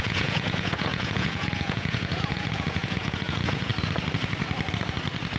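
Fireworks crackling: a dense, continuous rattle of many small rapid pops from crackling-star effects.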